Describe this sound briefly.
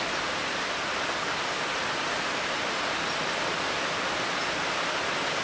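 Steady summer rain falling on leafy trees, an even, constant hiss.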